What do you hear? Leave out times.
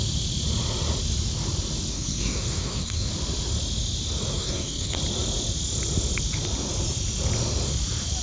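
Steady, high-pitched chorus of insects, an unbroken hiss-like drone, with a faint low rumble underneath and a few soft clicks.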